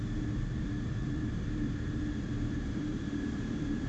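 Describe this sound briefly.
Diesel tractor engine running steadily while driving.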